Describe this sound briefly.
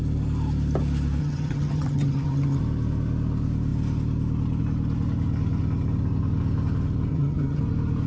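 Nissan 240SX's CA18DET turbocharged four-cylinder engine running up close at a fairly steady speed.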